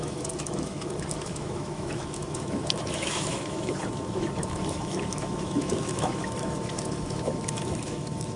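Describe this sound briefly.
Water trickling and lapping with a steady low hum underneath, and scattered small clicks as a baitcasting reel is cranked against a hooked catfish.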